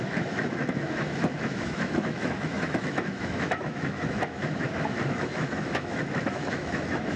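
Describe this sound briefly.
SECR H class 0-4-4T steam tank locomotive No. 263 and its train running along the line, heard close up: a steady rumble with the wheels rattling and clicking over the rail joints.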